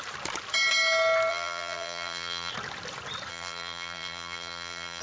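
An enamelled metal lid set down on a cooking pot, clanking once about half a second in and ringing like a bell as it fades over a second or so. Steady running water goes on underneath.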